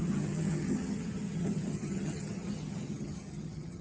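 A motor vehicle engine running with a steady low hum that slowly fades toward the end.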